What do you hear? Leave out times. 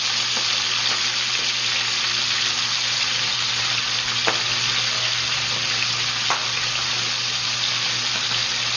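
Salmon head pieces frying in hot oil in a pan: a steady sizzle with scattered pops and crackles.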